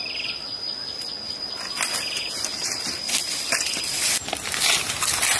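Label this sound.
insect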